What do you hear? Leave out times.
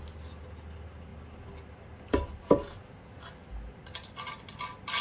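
Handling clicks and knocks on wooden boards.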